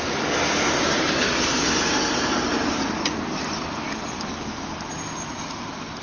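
City road traffic heard from a moving bicycle: a motor vehicle's noise swells about a half to two and a half seconds in and then fades, over a steady low hum.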